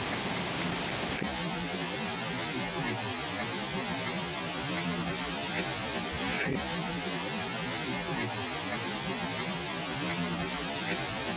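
Steady hiss with a faint low hum, the recording's own noise in a quiet spot, broken by two sharp clicks: one about a second in, and another near six and a half seconds in.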